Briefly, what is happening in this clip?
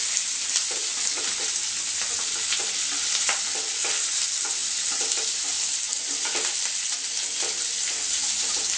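Oil sizzling in a non-stick pan as whole shallots, garlic cloves, tomatoes and dried red chillies are sautéed, with a wooden spatula stirring and scraping the pan in irregular strokes.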